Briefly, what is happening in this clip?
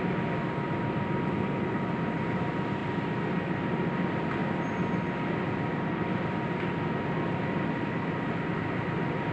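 Chicken meat slicing machine running steadily as it carries chicken pieces on its conveyor belt through the cutting blades: a continuous mechanical rumble with a steady high whine.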